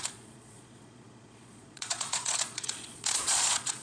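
Plastic Circle Crystal Pyraminx twisty puzzle being turned by hand: quick runs of clicking and rattling as its layers turn, one at the start and two more close together in the last two seconds.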